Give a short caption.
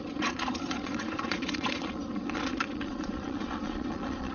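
Coleman two-burner propane camp stove running with a steady low rush, while butter crackles and sizzles in a frying pan. Dry rice is poured from its carton into the pan.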